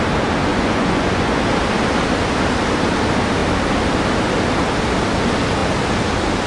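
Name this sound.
background noise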